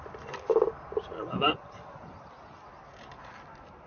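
A man says a couple of short words, then there is only low, steady background noise.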